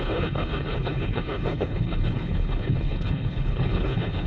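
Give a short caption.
Mitsubishi car's engine and road noise heard inside the cabin.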